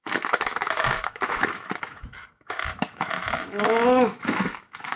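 A hand rummaging in a package of Skittles right next to the microphone: the packaging crinkles and the hard-shelled candies click and rattle against each other, in two long stretches.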